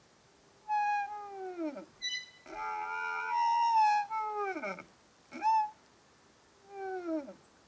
another singing tree in a wind